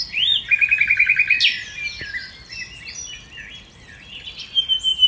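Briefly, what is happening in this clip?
Common nightingale singing.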